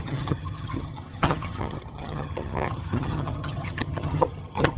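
Scattered knocks and thuds of a sinking gill net being hauled by hand into a small fishing boat, over a low rumble.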